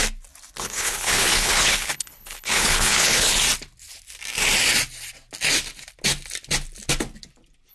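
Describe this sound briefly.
Velcro (hook-and-loop) strips being ripped apart in a series of pulls with quiet gaps between them.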